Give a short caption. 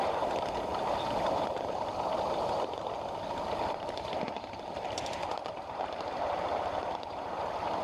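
Ride-on live-steam Pacific locomotive and its passenger cars running along the track, heard as a steady rumble.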